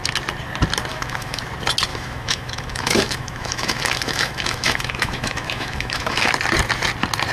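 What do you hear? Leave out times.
Plastic mailer bag being slit with a utility knife and torn open, crinkling with many scattered sharp crackles and clicks.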